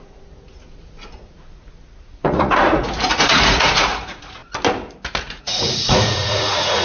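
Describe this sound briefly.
Hand-held pneumatic ratchet on an air hose, run in bursts.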